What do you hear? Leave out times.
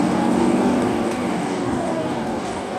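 Ride noise inside a moving TTC CLRV streetcar.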